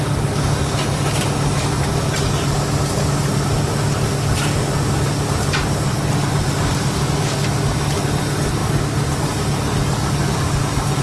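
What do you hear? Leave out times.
Steady low engine hum, with a few faint clicks.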